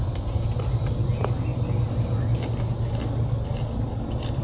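Gerber Principle bushcraft knife shaving feather curls off a thin wooden stick: faint, scattered scrapes of the blade on wood over a steady low hum.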